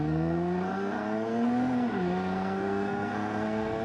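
Nissan 350GT's 3.5-litre V6 accelerating hard, heard from outside at the rear of the car: the revs climb steadily, drop sharply as the automatic gearbox changes up about two seconds in, then climb again.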